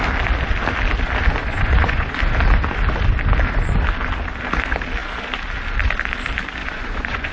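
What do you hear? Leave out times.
E-mountain bike riding over a rough, stony trail: continuous crunching and crackling of tyres on gravel and rock, with the bike rattling over bumps and irregular low rumbles.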